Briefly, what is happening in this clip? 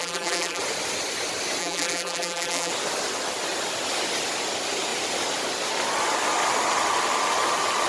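Waterfall: a steady rush of water pouring into its pool.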